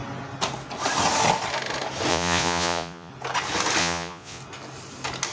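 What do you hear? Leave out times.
Plastic casing of an Epson L210 printer being handled and fitted back on.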